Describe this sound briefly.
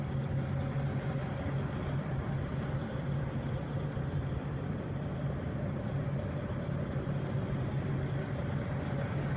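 2011 Kenworth T660 semi truck's diesel engine idling steadily.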